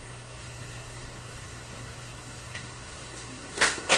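A quiet, steady low hum with faint hiss from the projectors running, with the old Sony CRT projector on. Near the end there is a short burst of noise as the Insignia pico projector is switched on.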